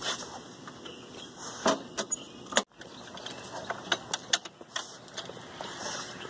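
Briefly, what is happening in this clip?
Irregular clicks, clacks and light metallic rattles of a folding suitcase-style solar panel being handled: the case opened and its metal kickstand legs unfolded and set.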